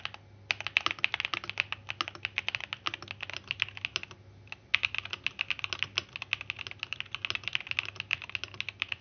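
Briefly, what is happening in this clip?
Keys of an RKS98 prebuilt mechanical keyboard being typed on quickly and continuously, stock and unmodified.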